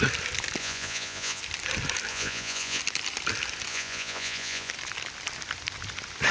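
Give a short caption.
Heavy rain falling on a wet asphalt road: a steady, dense patter of drops splashing on the wet surface.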